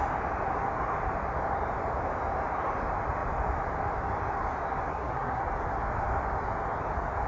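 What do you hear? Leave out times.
Steady hum of distant motorway traffic, even throughout.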